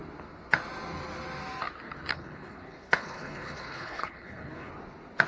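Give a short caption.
Carpet extraction wand worked in repeated strokes over a steady vacuum-motor drone.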